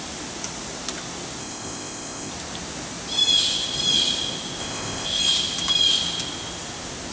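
High-pitched whine from a YCM Supermax XV1020A vertical machining center, in two bursts of about a second each over a steady hiss, with a fainter tone near the end.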